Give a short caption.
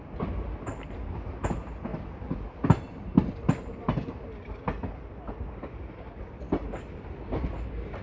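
Wheels of an Indian Railways passenger coach clattering over rail joints and pointwork as the train runs through a station yard. Irregular sharp clicks and knocks sit over a steady low rumble.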